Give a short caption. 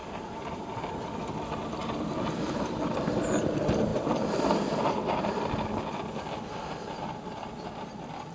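Battery-electric garden railway locomotive running on its track while pushing a snow plough through snow: a steady electric motor hum with wheel-on-rail noise.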